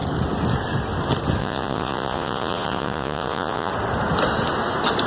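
Bicycle freewheel ticking steadily as the bike coasts.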